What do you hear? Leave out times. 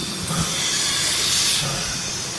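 Steam locomotive venting steam.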